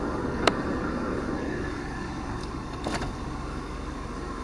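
Car engine and road noise heard from inside the cabin while driving slowly, gradually getting quieter. A sharp click comes about two-thirds of a second in, and a fainter tap about three seconds in.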